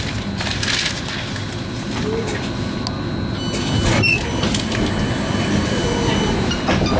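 Cabin sound of an Sm5 (Stadler FLIRT) electric commuter train rolling slowly: a steady low running rumble with a thin steady whine in the middle, and a few knocks about three and a half seconds in and near the end.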